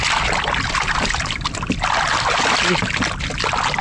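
Shallow muddy water splashing and sloshing as hands grope through it for fish, in uneven surges with small sharp splashes.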